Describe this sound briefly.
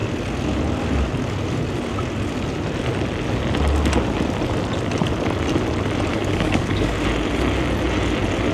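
Steady rushing wind noise on a chest-mounted action camera during a bicycle ride, with a few low buffets and faint ticks from the bike.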